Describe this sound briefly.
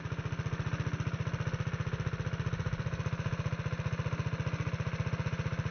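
Kohler K91 single-cylinder engine on a 1957 Wheel Horse RJ-35 garden tractor running steadily and evenly, warming up after a cold start.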